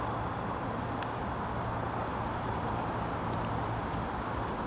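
Steady outdoor background rumble with a low, even hum under it; the hum fades out about four seconds in.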